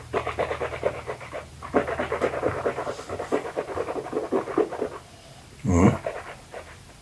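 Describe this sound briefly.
A mouthful of whisky being swished and worked around a man's mouth.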